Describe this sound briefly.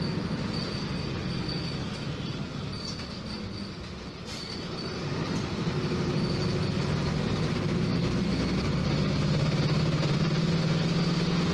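VW 15.190 EOD bus's diesel engine running under way, heard from inside the passenger cabin.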